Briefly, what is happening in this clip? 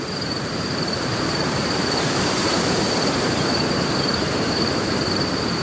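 Nature ambience: a steady chorus of insects, most likely crickets, trilling at one high pitch, over a constant rush of wind.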